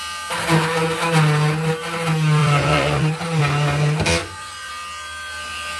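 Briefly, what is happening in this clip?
Corded oscillating multi-tool cutting into the particleboard edge of a laminate countertop.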